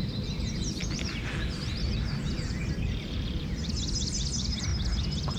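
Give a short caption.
Several birds chirping and singing in quick, high calls over a low steady rumble.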